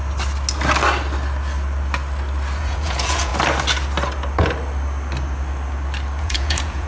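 Cardboard packaging being handled: scrapes, rustles and a handful of sharper knocks as the cardboard inserts are pulled out of the box and the chopper unit is lifted out.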